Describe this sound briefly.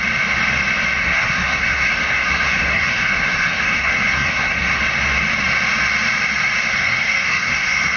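CARF Viper RC model jet's turbine running steadily in flight, a high whine with air rushing past the airframe. One tone dips slowly.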